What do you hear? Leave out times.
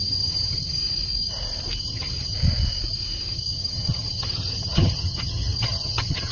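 Steady high-pitched chorus of forest insects, with a few scattered crunches of footsteps on a dry, leaf-strewn gravel path.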